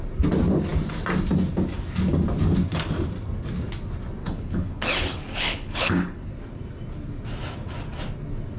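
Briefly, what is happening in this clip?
Large wooden boards being handled and fitted together: irregular knocks of wood on wood, with scraping and sliding as pieces are pushed into place.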